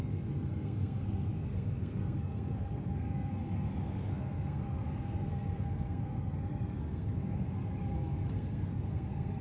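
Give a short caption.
Boeing 777 engines at climb power just after takeoff, heard inside the passenger cabin as a steady, loud, deep rumble.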